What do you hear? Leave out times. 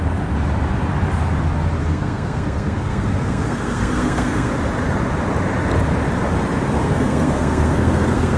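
Splash-pad water jets spraying with a steady hiss.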